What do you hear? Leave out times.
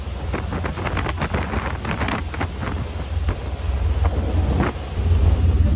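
Heavy wind buffeting the microphone on a moving boat, over the rushing of the churned-up wake water.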